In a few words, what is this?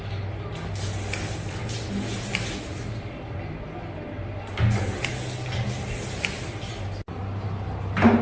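bidet sprayer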